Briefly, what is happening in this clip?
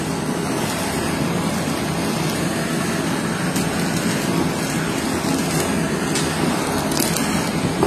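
Handheld gas blowtorch burning steadily with a constant hiss of flame as it singes the skin of raw chicken.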